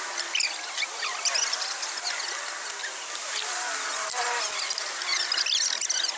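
Steady high chirring of insects outdoors, with a few sharp snaps of rubber bands going onto a watermelon, the loudest about half a second in and around five and a half seconds in.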